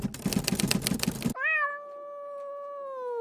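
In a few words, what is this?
typing, cat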